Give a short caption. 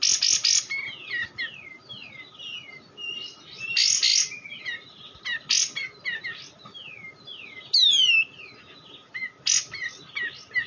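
A caged kapas tembak, a bulbul, calling.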